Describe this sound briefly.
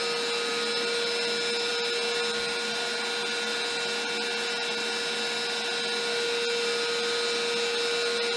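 Shop vacuum running steadily through the CNC's dust-collection hose: an even rush of air with a constant motor tone.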